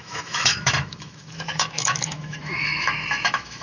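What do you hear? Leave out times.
Irregular metallic clinks and taps of a wrench working on the waterer's threaded hex-nipple fittings as they are tightened.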